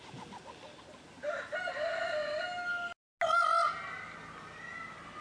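Indian peafowl calling: a loud, drawn-out call about a second in, then a louder, shorter call just after a brief break about three seconds in, trailing off into fainter gliding notes.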